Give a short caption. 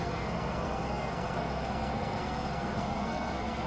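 Wood-Mizer LT35 hydraulic sawmill's engine running steadily, with a steady high whine over it, while the mill is not cutting.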